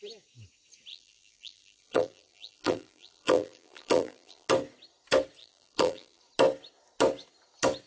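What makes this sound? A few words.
machete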